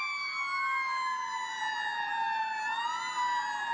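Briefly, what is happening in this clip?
Several emergency-vehicle sirens wailing up and down at once, overlapping throughout.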